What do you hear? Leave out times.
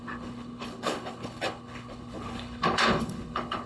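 A thin aluminum trim-coil sheet sliding and rattling against the bed of a manual sheet-metal brake as it is fed in and squared up, with scattered clicks and knocks.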